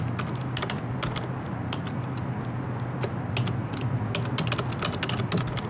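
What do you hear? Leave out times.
Typing on a computer keyboard.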